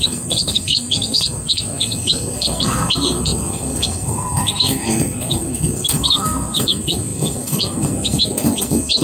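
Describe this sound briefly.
Chicks peeping continually with short high chirps, mixed with soft clucks from the mother hen and many small sharp taps as the birds peck at the ground.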